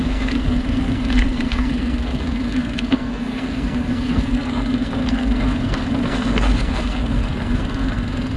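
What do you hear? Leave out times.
Bicycle riding along a canal towpath, heard through a GoPro's microphone: a steady rumble of wind on the microphone and tyres rolling, with scattered light clicks and rattles.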